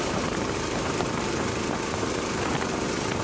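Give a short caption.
Small passenger motorboat's engine running steadily at cruising speed, with the rush of water and wind along the hull.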